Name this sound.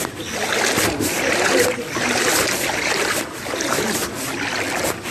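water splashing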